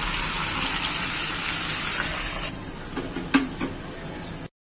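Whole marinated chicken sizzling as it fries in oil in a pan. About two and a half seconds in the sizzle turns quieter, and a few light knocks follow as a glass lid goes on the pan. The sound briefly cuts out near the end.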